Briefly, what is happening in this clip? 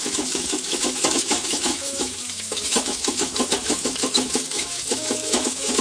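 A utensil scraping browned, stuck-on bits off the bottom of a hot stainless-steel Instant Pot inner pot in quick repeated strokes, over the sizzle of the hot oil left from searing the chicken.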